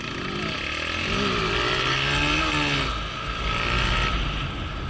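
Street motorcycle engines revving up and down as a rider accelerates away and lifts into a wheelie, with the engine of the following camera bike and wind rumble on its microphone building as speed rises.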